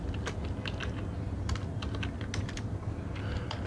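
Typing on a computer keyboard: irregular key clicks, about three a second, over a steady low hum.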